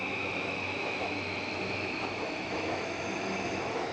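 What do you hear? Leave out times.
JR Yamanote Line E235-series electric commuter train pulling out and gathering speed.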